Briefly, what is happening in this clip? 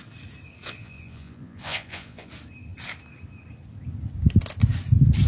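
Dry spaghetti strands clicking and rustling against each other and the metal pot as a slotted spatula presses the bundle down into the water.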